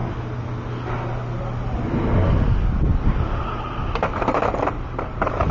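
Small hand tools being gathered up from the engine bay, clinking and clattering, with a cluster of sharp clicks about three and a half to four and a half seconds in over a low steady hum.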